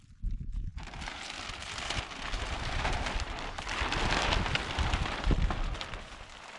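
Clear plastic sheeting rustling and crinkling loudly as it is handled close by, with a low rumble beneath. The noise starts under half a second in and fades near the end.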